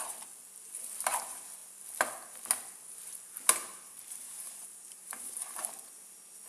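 A spoon stirring and folding popcorn through sticky caramel in a metal pan, with irregular knocks and scrapes of the spoon against the pan about once a second.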